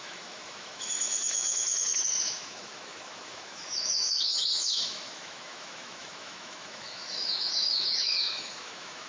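Songbirds singing: a high, dry trill about a second and a half long, then two shorter high phrases a few seconds apart, over a steady outdoor hiss.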